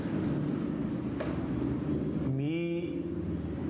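A man's voice in conversation, with a drawn-out voiced sound that bends in pitch a little past halfway, over a steady low rumble.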